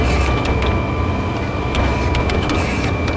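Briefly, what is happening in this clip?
Fingerprint-card processing machine and its button console running: a steady high whine with many quick, irregularly spaced clicks from keys and buttons being pressed and the card feed working.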